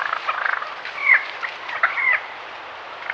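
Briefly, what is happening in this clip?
Eastern wild turkeys calling.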